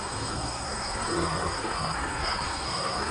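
DJI Phantom quadcopter's motors and propellers buzzing steadily as it hovers and flies close by, with a steady high whine over the rotor noise.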